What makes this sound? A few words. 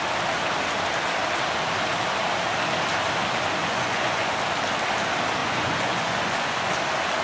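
rain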